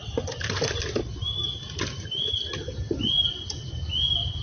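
A bird calling a short, high, repeated note about once a second, starting about one and a half seconds in. A rustle and several sharp knocks come in the first second and a half, with single knocks about two and three seconds in.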